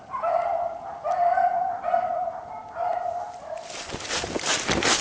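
Beagle baying on a rabbit's trail in a solo chase: a run of about five drawn-out, pitched bawls, one after another. About three and a half seconds in, a loud crunching rustle of dry leaves and brush takes over.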